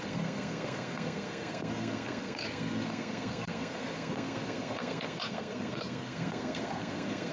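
Aluminium mess tin clinking as it is set down and its lid is handled: a few sharp metallic clicks, most of them in the second half. Under them is a steady hiss.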